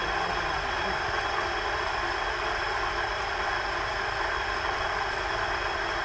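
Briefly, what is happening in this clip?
Motorised potter's wheel running at a steady speed: an even motor hum with a thin, constant high whine, unchanging while wet clay is shaped on it.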